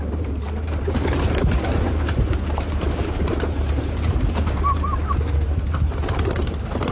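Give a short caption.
Domestic pigeons cooing and moving about on a rooftop loft.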